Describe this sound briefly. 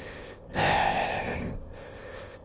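Heavy breathing of a person pedalling a bicycle hard, close to the microphone.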